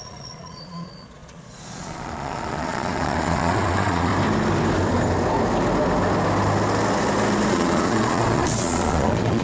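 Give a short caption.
First-generation diesel multiple unit running slowly into a platform, its rumble growing louder, with a high squeal from the wheels or brakes as it slows.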